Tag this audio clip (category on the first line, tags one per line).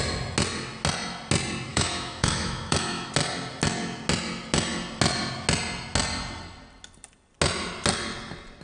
Sound effects > Human sounds and actions
cave
quarry
mining
chisel